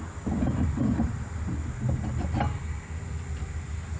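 Metal propeller being fitted onto the end of a long-tail mud motor's drive shaft: knocks and clatter in the first second or so, then one sharp metallic clink about two and a half seconds in, over a low steady rumble.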